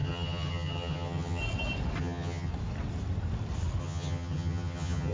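Steady low rumble of street noise, with a couple of thin high tones in the first two seconds.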